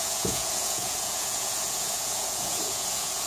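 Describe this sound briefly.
Diced bacon sizzling as it fries in a hot pan over high heat.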